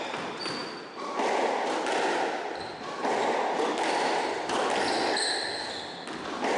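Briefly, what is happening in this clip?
Squash rally: the rubber ball is struck by rackets and hits the court walls in repeated sharp, echoing knocks, mixed with short high squeaks of shoes on the wooden court floor.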